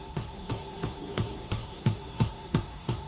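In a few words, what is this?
coffee grinder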